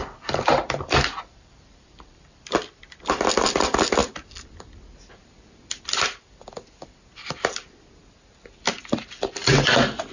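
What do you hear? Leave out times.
Hard plastic toys being handled: scattered clicks and clatters of a plastic claw-grabber toy and a plastic surprise egg being pulled open.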